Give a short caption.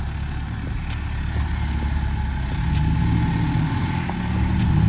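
2024 Toyota Tacoma TRD Off-Road pickup's engine running as the truck crawls over a rocky ledge.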